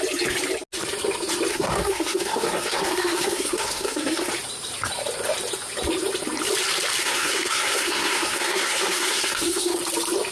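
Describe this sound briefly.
Water running steadily.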